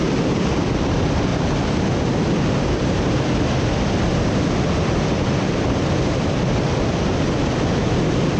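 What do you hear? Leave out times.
Steady, loud rushing noise of an aircraft in flight, engine and airflow noise blended together, with no change in the whole stretch.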